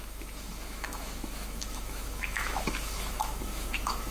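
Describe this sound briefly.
Person biting into and chewing KFC fried chicken, the crispy coating crunching in irregular crackles and clicks.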